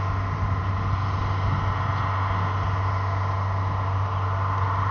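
Irrigation pump truck's engine running steadily with an even low drone, mixed with wind blowing through sugarcane leaves.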